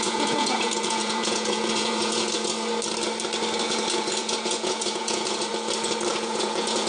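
Hot-air popcorn popper running: its fan motor hums steadily under a rush of blown air, with corn kernels popping in quick, irregular cracks as popped corn is blown out of the chute.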